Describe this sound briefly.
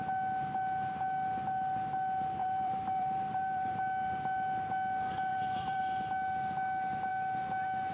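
Railway level crossing warning alarm sounding one steady high tone without a break, over a low rumble.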